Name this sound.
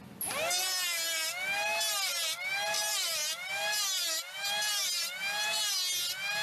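electric planer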